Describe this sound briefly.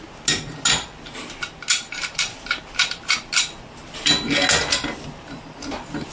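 Steel adjustable wrenches clinking and clicking against the metal of an ultrasonic transducer and horn as a wrench is set in place and its jaw adjusted.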